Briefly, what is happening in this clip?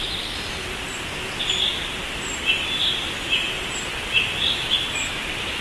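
Birds chirping and calling continuously in high, busy phrases.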